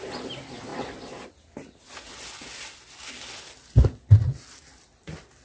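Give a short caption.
Household handling sounds.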